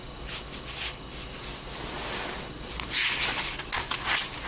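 Paper instruction booklet being handled and its pages turned: a soft rustle about three seconds in, then a few sharp paper flicks.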